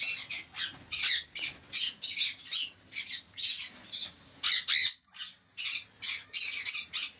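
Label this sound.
conure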